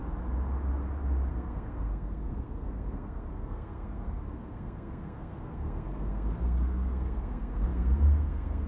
Lithuania, Vilnius, cityscape
a cityscape as heard from the pile of fallen autumn's leaves
Vilnius district municipality, Lithuania